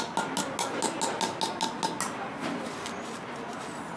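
Small hammer tapping a metal cylinder into the soil to take a soil core: quick light metallic taps, about five a second, that stop a little over two seconds in.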